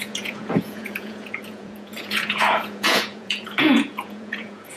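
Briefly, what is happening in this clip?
Close wet mouth sounds of eating spicy prawns: chewing and smacking with short, sharp breaths through the mouth against the heat, in a string of brief separate bursts.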